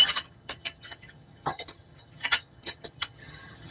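Small brass and copper puja vessels being set down on a metal plate and wooden table: a string of light metallic clinks and knocks, the loudest right at the start, then a dozen or so scattered taps.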